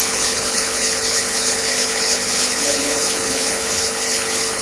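A small motor's steady hum and whine over a high hiss, unchanging throughout.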